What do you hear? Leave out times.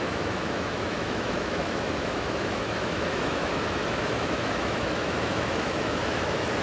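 Heavy ocean surf breaking and washing ashore: a steady rushing noise.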